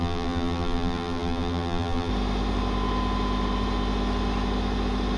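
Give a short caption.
Electric pepper-grinding mill running with a steady, even hum as it grinds dried red peppers into powder.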